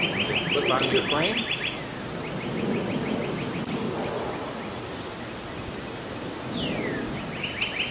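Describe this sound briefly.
A songbird singing fast trills of repeated notes, the last one opening with a downward-sliding whistle, over the rustle of tent nylon being handled.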